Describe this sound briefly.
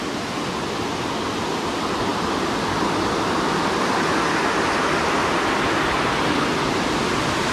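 Steady rushing of water spilling over a small weir in a concrete irrigation canal.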